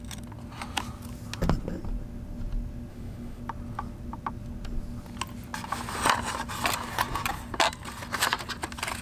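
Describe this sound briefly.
Small plastic clicks and taps of fingers working wire-harness plugs and a ribbon cable out of their sockets on the FrSky Taranis X9D Plus transmitter's circuit board.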